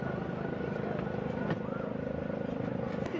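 An engine running steadily with an even low pulsing, a faint voice or two underneath and a single click about one and a half seconds in.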